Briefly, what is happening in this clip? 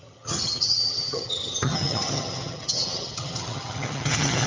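Basketball bouncing and thudding on the court during play in an echoing gym.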